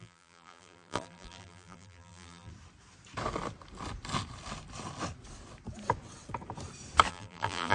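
A knife cutting through a watermelon on a wooden board: rasping, crunching strokes starting about two and a half seconds in, with a couple of sharp knocks near the end.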